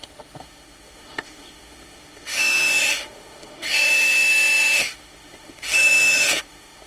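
Cordless electric screwdriver running in three short bursts, each a steady even-pitched whine, the middle one longest, as it drives in the carburetor mounting screws. A few light clicks of handling come before the first burst.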